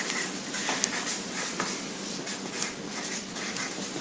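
Felt-tip marker scratching across a sheet of paper lying on a countertop, faint, in short irregular strokes as letters are written.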